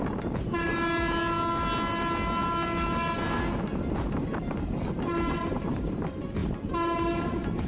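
Train horn sounding over the steady running noise of a moving train: one long blast of about three seconds starting about half a second in, then two short toots later on.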